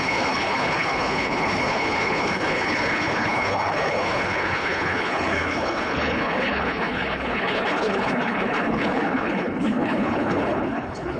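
An F-22 Raptor and a P-38 Lightning flying in formation pass overhead. Loud aircraft engine noise with a steady high whine, swelling to its loudest about eight to ten seconds in as they go over, then easing off.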